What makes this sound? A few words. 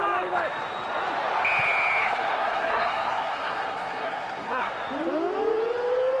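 siren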